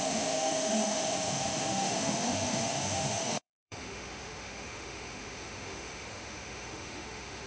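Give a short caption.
Camel milking machine running: a loud, steady vacuum hiss with a constant high whine.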